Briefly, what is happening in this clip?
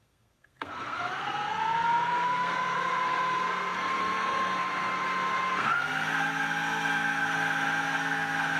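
A few knocks.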